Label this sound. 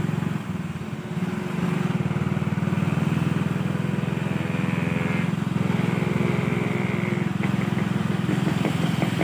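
motorcycle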